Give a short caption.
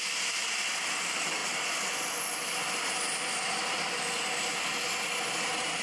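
Dornier 228's twin Garrett TPE331 turboprop engines running, a steady high whine over a broad rush of noise.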